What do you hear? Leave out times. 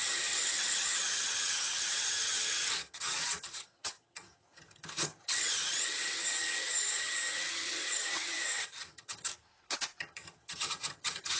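Power drill boring a hole into a wooden post.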